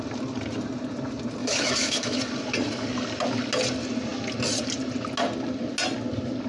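A steel spoon stirring thin, watery masala gravy in a steel pan: a liquid swish about one and a half seconds in, then several sharp clinks of the spoon against the pan. A steady low hum runs underneath.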